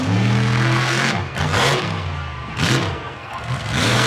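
Monster truck engine revving hard in repeated surges, its pitch climbing and dropping about three times.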